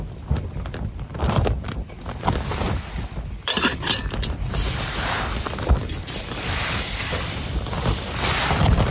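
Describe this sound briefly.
Footsteps on rough, stony ground: irregular crunches and scuffs, with a few sharper knocks.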